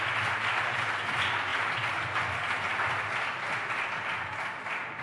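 Audience applauding: many people clapping at once in a large hall, the applause tapering off near the end.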